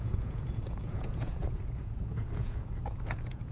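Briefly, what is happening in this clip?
Spinning reel on a light fishing rod giving off scattered clicks and ticks as it is worked while playing a fish, over a steady low rumble.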